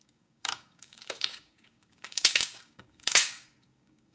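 Thick, glossy slime squished and pressed by hand, making crackly clicks and small bubble pops in four spells, loudest in the second half.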